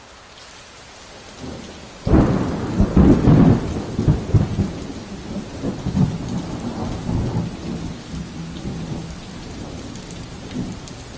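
Steady rain, with a clap of thunder breaking about two seconds in, loudest about a second later, then rumbling on and slowly dying away.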